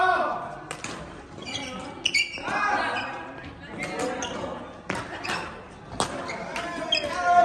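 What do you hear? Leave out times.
Badminton doubles rally in a large hall.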